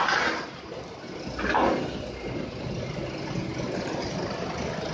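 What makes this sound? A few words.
forklift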